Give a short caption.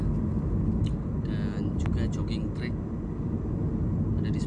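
Steady low road and engine rumble of a moving car, heard from inside its cabin.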